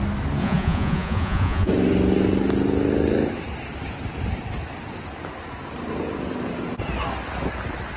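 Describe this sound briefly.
Street traffic on wet roads.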